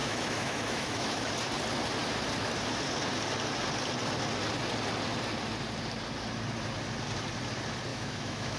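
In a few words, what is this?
rain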